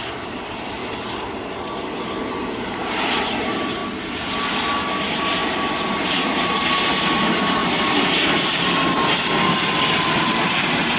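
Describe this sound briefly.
ATR 72-600's twin PW127M turboprop engines and propellers passing close on landing approach.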